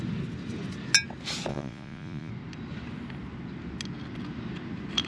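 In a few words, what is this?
fish tape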